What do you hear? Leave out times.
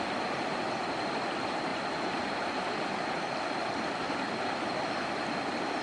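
Shallow river rapids rushing and splashing over rocks, a steady, even rush of water.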